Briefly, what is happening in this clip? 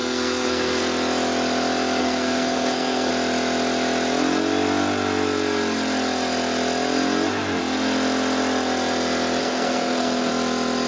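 Honda EU3000i inverter generator running steadily.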